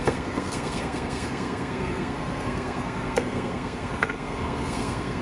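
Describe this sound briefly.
Meat cleaver chopping whole plucked chickens into quarters on a thick wooden block.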